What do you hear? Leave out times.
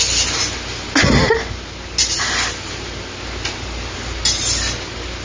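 Metal slotted spatula scraping and tapping against a frying pan and the wooden floor as paper banknotes are scooped into the pan, with the notes rustling. The scrapes come in irregular short strokes.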